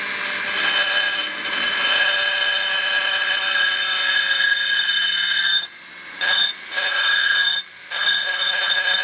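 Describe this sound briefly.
Foredom flex-shaft rotary tool spinning a carbide burr, cutting into an aluminium two-stroke engine case: a steady high-pitched whine with a scraping grind.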